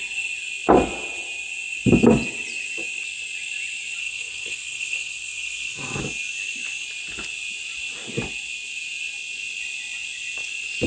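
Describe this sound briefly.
Steady high insect chirring, like crickets or cicadas, under scattered sharp knocks.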